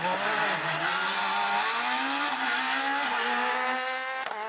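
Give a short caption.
Ford Fiesta rally car's engine accelerating hard.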